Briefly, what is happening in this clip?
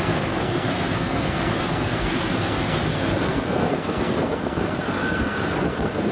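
Train ploughing through floodwater over the track: a loud, steady rush of churning, splashing water mixed with wind on the microphone and the running of the train.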